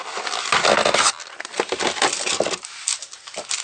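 Clear plastic bag crinkling and rustling as it is handled, in irregular crackly stretches.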